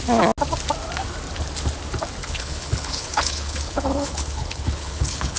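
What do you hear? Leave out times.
A flock of hens clucking.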